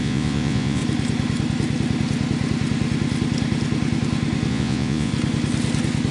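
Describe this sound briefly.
A steady, low, rapidly pulsing hum like a small engine idling, unchanging throughout.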